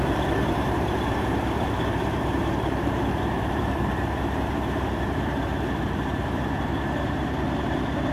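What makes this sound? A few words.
truck engine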